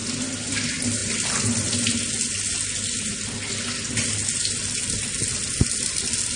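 A kitchen tap running in a steady stream into a stainless steel sink, while a face is rinsed with water cupped in the hands.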